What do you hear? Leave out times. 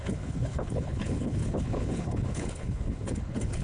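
Bicycle being ridden over rough paving: a steady rumble from the tyres, small scattered rattles from the bike, and wind on the microphone.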